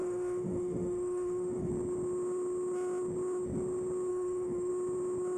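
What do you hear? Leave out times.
Model airplane engine on a Tower Hobbies .40 trainer in flight, running at a steady throttle as one constant drone that holds its pitch, heard close up from beneath the plane, with rushing air noise underneath.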